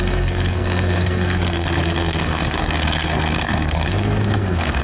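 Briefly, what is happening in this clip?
The motor and propeller of an Aeroworks Extra 260 RC model airplane running on the ground, heard from right under the plane.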